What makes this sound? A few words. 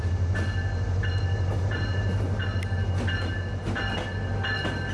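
passenger train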